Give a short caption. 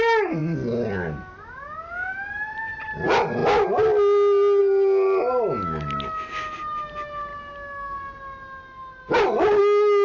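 Dog howling along with passing emergency-vehicle sirens: about five long howls, each held on a steady note.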